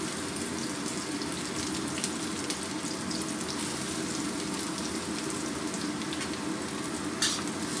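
Sliced shallots and chopped garlic sizzling in hot oil in a stainless steel wok: a steady frying hiss. Near the end, two sharp clicks as a metal spatula touches the wok to start the stir-fry.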